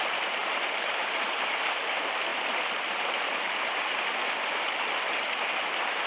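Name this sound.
stream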